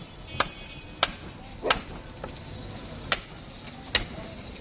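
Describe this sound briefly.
Butcher's cleaver chopping beef on a block.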